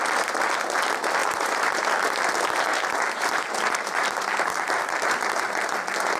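Many people applauding together, the cast on stage clapping with the audience: a dense, steady clapping that holds throughout.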